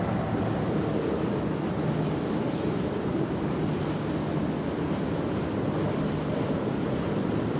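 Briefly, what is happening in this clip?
Wind buffeting the microphone over the steady rush of waves and boat wakes, with a low, steady hum of yacht engines underneath.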